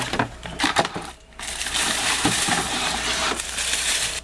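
A few sharp clicks and knocks of packaging being handled, then about three seconds of continuous crinkling of plastic wrapping that stops abruptly near the end.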